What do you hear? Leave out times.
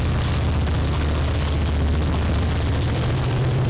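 Road traffic with a box truck's engine running as it nears the underpass.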